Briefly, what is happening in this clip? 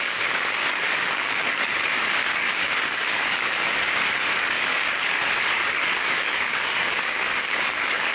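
Heavy rain pouring down steadily, with muddy floodwater rushing through an overflowing roadside drainage ditch.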